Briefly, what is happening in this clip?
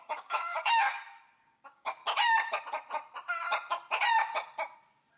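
A hen clucking in quick runs of short clucks, broken by three louder rising squawks. It sounds thin, with no low end.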